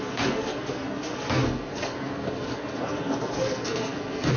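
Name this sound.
martial arts form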